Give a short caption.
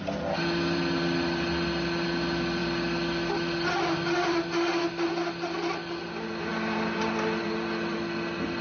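Metal lathe running with a steady whine as a cutting tool grooves a rusty steel cylinder.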